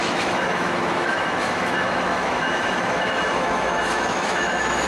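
Passenger train cars rolling through curved track and switches, wheels on the rails making a steady rumble with a thin high wheel squeal that dips and then slowly rises. A few sharp clicks come at irregular moments as the wheels cross rail joints and switch frogs.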